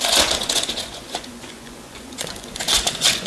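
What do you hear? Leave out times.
Trading-card pack wrappers crinkling and tearing as packs are opened and the cards handled, in three spells of crackling with short pauses between.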